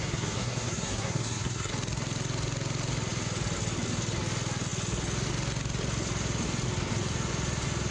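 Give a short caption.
Modified riding lawn mower engine running steadily while the mower drives along a trail.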